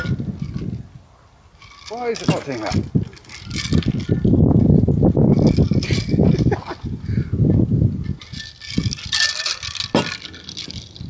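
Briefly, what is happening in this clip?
A metal cocktail shaker clinks and knocks a few times, in a short cluster, as its tins are worked on to break the vacuum seal that has stuck them together. Voices are heard around it.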